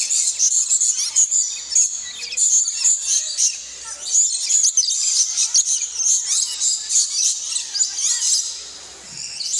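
A flock of rainbow lorikeets chattering in dense, shrill, high-pitched calls as they feed from a cup of nectar, with a brief lull about eight and a half seconds in.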